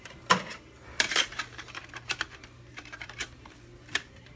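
Irregular sharp clicks and taps, about half a dozen, from a hand working the controls of a plastic boombox and stereo, over a faint low steady hum.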